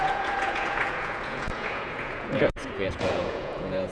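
Echoing sports-hall ambience: a steady background hiss with faint, distant players' voices, and the sound cutting out for an instant about two-thirds of the way through.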